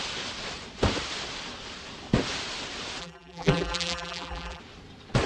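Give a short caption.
Shovels scooping steamed sorghum grain from a wooden vat and flinging it into the air: a sharp knock or scrape at each stroke.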